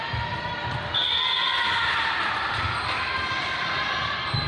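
Indoor volleyball match echoing in a large gym: thuds of the ball and players' feet on the hardwood court, a couple of short high-pitched squeaks, and voices of players and spectators.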